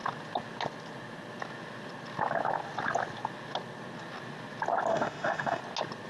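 Plastic squeeze bottle of lemon juice squeezed over a bowl of glaze, faint and sputtering, in two short bursts about two and four and a half seconds in, with a few light clicks before and after.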